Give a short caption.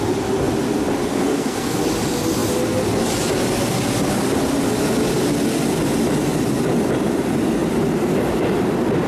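Keihan 6000-series electric train pulling out of the station: its traction motors whine upward in pitch as it accelerates.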